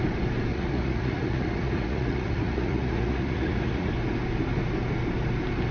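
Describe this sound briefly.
A steady low hum with a hiss over it, unchanging throughout: the constant drone of a running appliance or motor.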